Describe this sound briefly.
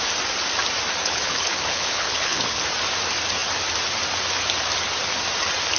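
Steady rain: an even hiss of falling rain with scattered, sharper drop ticks, unchanging throughout.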